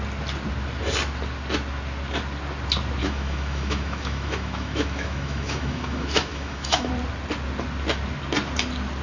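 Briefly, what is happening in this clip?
Close-up sounds of a person eating steamed chicken by hand.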